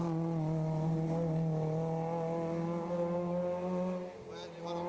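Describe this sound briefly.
Rally car engine running hard at high revs, a continuous engine note that slowly rises and falls as the car works through the stage.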